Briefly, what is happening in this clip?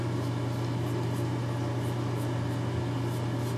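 Battery-powered Gillette five-blade razor buzzing steadily from its vibration motor as it is drawn over stubble.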